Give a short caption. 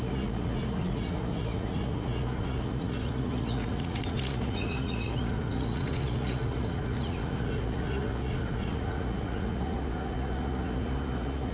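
Series of short, high chirping bird calls, repeated several times, over a steady low hum.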